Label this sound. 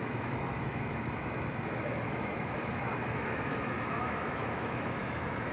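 subway train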